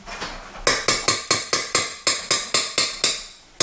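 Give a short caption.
Sharp knocks at a metal mixing bowl.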